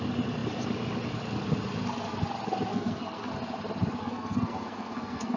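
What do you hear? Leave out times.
Small motorbike engine running steadily while riding at low speed, heard from the bike's onboard camera.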